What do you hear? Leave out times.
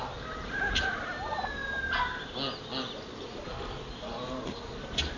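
Farmyard poultry calling faintly, mixed with short chirps of small birds and a few soft clicks.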